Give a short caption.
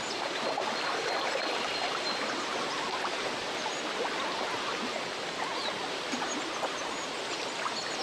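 Lake water lapping at the shore: a steady, dense patter of small splashes and trickles.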